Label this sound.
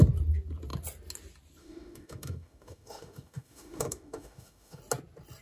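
teapot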